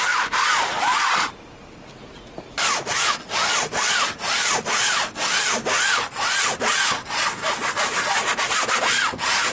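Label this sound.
sponge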